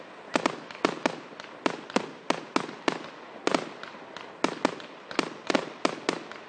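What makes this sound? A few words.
fireworks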